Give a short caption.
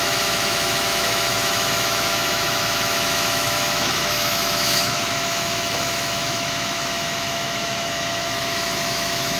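Hitachi ZX170W-3 wheeled excavator running under hydraulic load as its boom and arm extend and lower.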